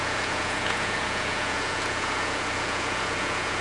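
A car engine idling steadily: a low, even hum under a hiss, with no change in pitch or level.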